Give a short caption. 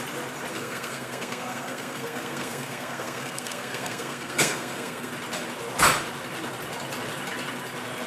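Steady hum of kitchen machinery, with metal pizza pans clattering and clanking against a steel counter at intervals.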